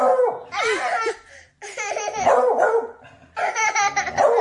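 Beagle baying in three drawn-out, warbling calls of about a second and a half each, with a baby laughing along.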